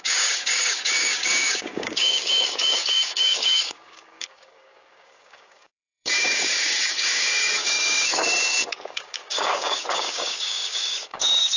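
Small electric motor-driven pump of a homemade hydraulic system running, a loud hiss with a high whine that chops on and off several times a second. It drops out for about two seconds near the middle and then starts again.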